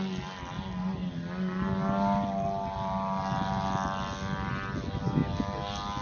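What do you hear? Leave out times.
Engine and propeller of a radio-controlled Hangar 9 Extra 300 aerobatic model plane running in flight, its pitch falling and rising several times as the throttle changes through manoeuvres.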